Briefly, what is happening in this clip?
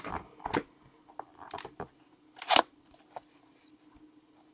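Sealed cardboard trading-card box being handled and opened. Scattered scrapes and rustles run throughout.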